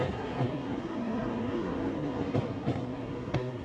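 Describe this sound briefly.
A JR Shikoku 8000 series electric multiple unit pulling away from a standstill.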